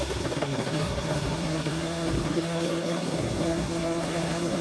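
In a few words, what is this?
motorcycle engine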